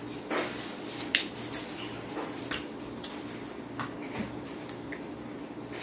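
Eating rice by hand from a bowl: soft scattered clicks and smacks of chewing and of fingers working the food, about half a dozen in all, over a steady low hum.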